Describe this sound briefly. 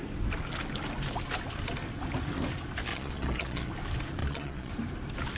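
Fishing boat at sea: a steady low rumble with wind buffeting the microphone, and scattered short knocks and splashes.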